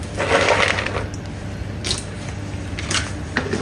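Cashew nuts tipped by hand onto batter in a stainless steel mixing bowl: a short crunchy patter about half a second in, followed by a few faint clicks.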